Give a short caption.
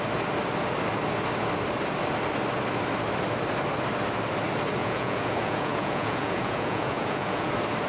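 Vertical multistage stainless-steel high-pressure pump of a reverse-osmosis water plant running, a loud, steady noise of motor and pump.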